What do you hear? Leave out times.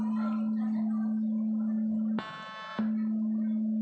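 Loudspeaker driven by a TDA2050 amplifier chip at full input through a series resistor, giving a steady low test tone. The output is being shorted to test the chip's short-circuit protection.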